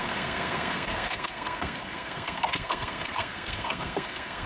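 Small metal clicks and clinks, irregular and sharp, starting about a second in: bolts and nuts being handled and fitted through steel mounting brackets on the roof rails.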